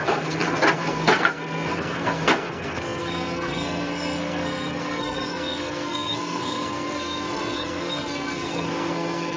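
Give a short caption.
Bored piling rig running steadily.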